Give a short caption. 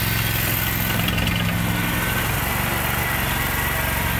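Canycom SC75 tracked concrete buggy's small engine running steadily as the machine is driven on its rubber tracks, its note shifting a little in pitch now and then.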